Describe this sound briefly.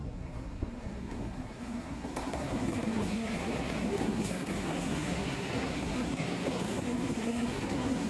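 A string of Indian Railways WAG-series electric freight locomotives running in multiple passes close by, with wheel clatter on the rails and a steady low hum from the locomotives.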